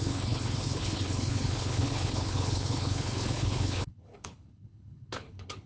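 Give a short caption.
Gravity-feed paint spray gun spraying a coat onto a black motorcycle side cover.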